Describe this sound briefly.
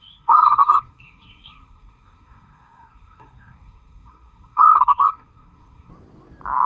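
Zebra dove (perkutut) cooing.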